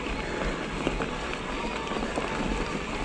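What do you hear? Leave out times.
Mountain bike riding over a dirt singletrack: a steady rush of tyre, wind and bike rattle.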